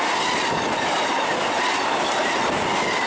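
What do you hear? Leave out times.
Freight cars of a fast intermodal train passing close: a steady loud rush of steel wheels on rail, with thin squealing tones and irregular clicks over the rail.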